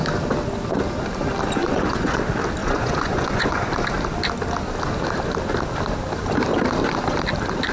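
Shetland pony trotting in harness on the soft arena footing, with carriage and harness noise: a steady run of quick light hoof clicks and crunches, and one louder knock about six and a half seconds in.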